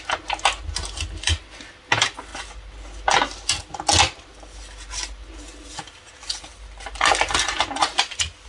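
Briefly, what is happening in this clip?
Vinyl transfer tape and its backing sheet being handled, rubbed down and peeled: scattered crackles, scrapes and ticks.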